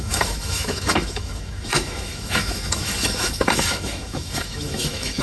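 Scattered light metallic clicks and taps of wiper linkage parts being worked into place in the cowl, one sharp click about one and a half seconds in.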